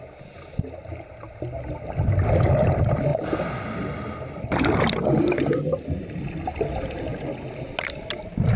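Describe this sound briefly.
Scuba diver breathing through a regulator, heard underwater.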